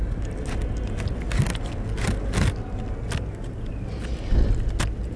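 Kittens eating from a plastic dish: scattered short, crisp chewing clicks and crunches over a steady low rumble, with a dull low thump about four and a half seconds in. The sound cuts off suddenly at the end.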